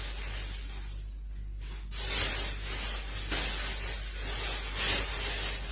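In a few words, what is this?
plastic bag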